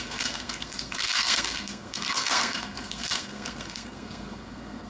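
Plastic wrapper of a basketball card pack being torn open and crumpled by hand, in a string of sharp rustles, loudest about a second in and again about two and a half seconds in, then stopping near the end.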